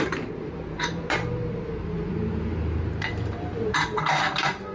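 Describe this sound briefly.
Metal cookware clanking: a pressure cooker's lid and pot knocking and clinking in a string of sharp separate strikes.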